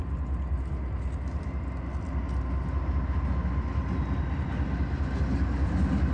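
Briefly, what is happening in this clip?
Norfolk Southern freight train led by GE C40-9W diesel locomotives approaching, a low locomotive rumble that grows steadily louder as it nears.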